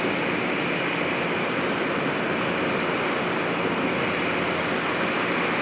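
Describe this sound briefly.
Steady, even roar of a passing warship's machinery, the Izumo-class helicopter destroyer JS Kaga's gas turbines heard across the water, with a faint steady high whine.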